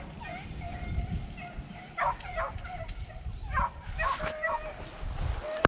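Beagles baying on a rabbit's trail, a string of drawn-out bays from the running pack, with a low rumble underneath and one sharp knock near the end.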